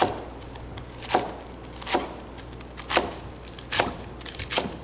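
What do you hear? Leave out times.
Chef's knife slicing through a rolled bundle of collard green leaves onto a plastic cutting board.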